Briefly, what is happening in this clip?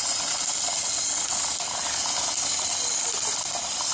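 Small remote-control helicopter's electric motor and rotor running with a steady high whirring hiss and scattered rattling clicks, unable to lift off: too much weight for it to take off.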